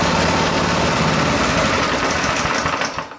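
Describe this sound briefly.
Single-cylinder 168F four-stroke engine, a Chinese clone of the Honda 200cc, running steadily on a bench.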